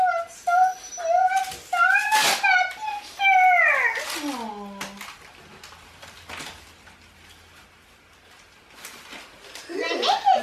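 A high, wavering child's voice held for several seconds, sliding down at the end, with sharp crackles of wrapping paper being torn open. Children's voices talk over one another near the end.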